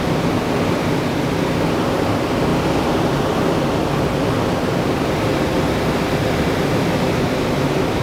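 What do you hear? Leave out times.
B-17G bomber heard from inside the fuselage in flight: the steady drone of its Wright R-1820 Cyclone radial engines mixed with the rush of air past the airframe, on the approach to landing.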